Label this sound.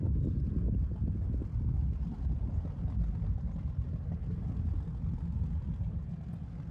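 wind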